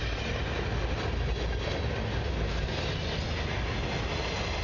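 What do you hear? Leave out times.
Freight cars of a long Canadian Pacific train rolling steadily past, their wheels running over the rails in a continuous, even rumble.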